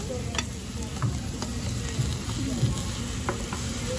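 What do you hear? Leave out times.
Thin slices of beef sizzling on a perforated stainless-steel tabletop barbecue grill, with metal tongs clicking and scraping against the grill plate as the meat is moved and turned.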